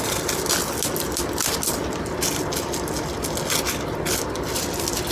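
Hands handling a freshly unwrapped necklace and its packaging: three sharp little clicks a second or so in, then faint rustling and light ticks.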